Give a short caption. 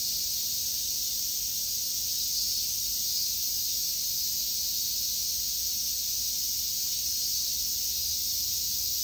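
A summer cicada chorus: a steady, loud, high-pitched sizzling hiss that does not let up.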